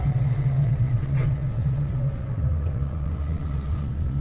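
Tram running gear rumbling steadily on the rails, heard from inside the tram. A motor whine falls slowly in pitch as the tram eases off, and there is a single sharp click about one and a half seconds in.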